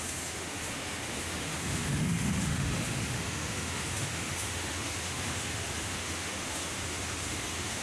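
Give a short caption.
Heavy rain pouring steadily.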